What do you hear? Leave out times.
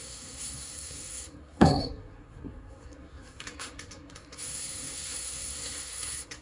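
Aerosol spray paint can hissing in short and longer bursts.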